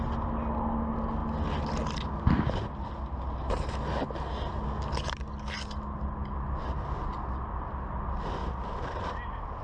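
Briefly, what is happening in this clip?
Close rustling and scraping of brush and gear against the microphone.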